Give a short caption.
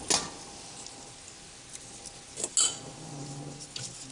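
Serving tongs, bowls and dishes clicking and clinking as steamed dumplings are served out of a steamer.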